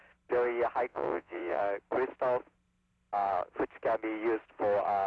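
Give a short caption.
A man speaking into a handheld microphone over a narrow-band radio downlink, in short phrases with brief pauses, a faint steady hum showing in the gaps.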